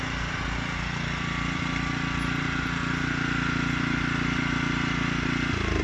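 Small petrol engine on an airless road marking machine running steadily, its pitch rising about five and a half seconds in.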